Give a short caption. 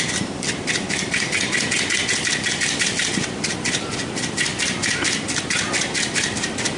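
A metal spoon scraping and clicking quickly against a stainless steel bowl while dry gram flour and spices are stirred.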